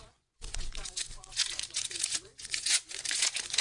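A foil trading-card pack torn open and its wrapper crinkled, an irregular rustling that starts about half a second in.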